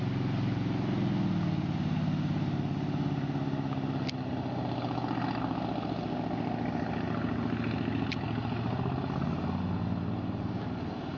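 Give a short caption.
A wooden speedboat's inboard engine running hard at speed, a deep steady engine note over the hiss of its spray and wake.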